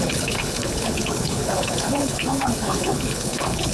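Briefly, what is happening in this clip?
Fish cakes deep-frying in hot oil: a steady sizzle full of small crackling pops.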